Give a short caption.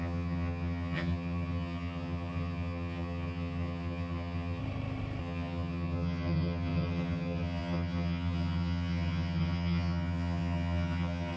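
Diesel engines running steadily: a JCB 3DX backhoe loader and a Mahindra Shaktimaan tractor's three-cylinder diesel.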